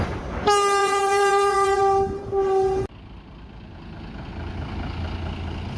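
Vande Bharat Express electric train-set running toward the camera over a railway bridge, then sounding its horn: one long steady blast about half a second in, a brief second blast right after, then a sudden cut-off. A low steady hum follows.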